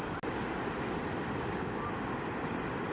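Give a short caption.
Steady outdoor noise of wind and surf at the water's edge.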